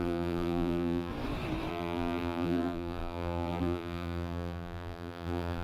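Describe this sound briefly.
Dirt bike engine running as the bike rides over a rough cobbled track, its revs rising and falling.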